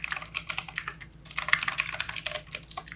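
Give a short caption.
Fast typing on a mechanical computer keyboard: a dense run of key clicks with a few short pauses.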